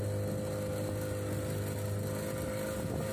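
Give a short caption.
Boat's outboard motor throttling up.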